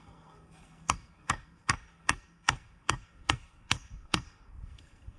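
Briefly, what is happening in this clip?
Sharp blows of a tool striking wood: three strikes.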